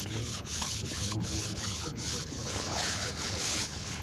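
A steady rubbing, rasping noise, broken by short regular gaps about two or three times a second, over a low steady hum.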